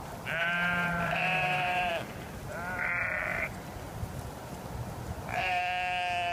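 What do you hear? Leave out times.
A flock of sheep bleating repeatedly.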